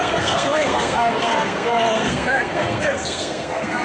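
Live basketball game in a gym: a ball being dribbled and sneakers squeaking in short chirps on the court, over steady crowd chatter.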